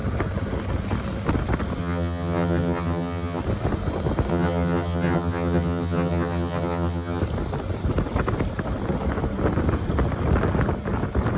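Small motor taxi boat under way on choppy water: wind buffeting the microphone over the engine running and water slapping against the hull in irregular knocks.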